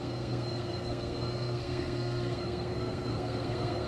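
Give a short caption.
Engines labouring up a steep gravel climb. First a small car's engine revs up and down.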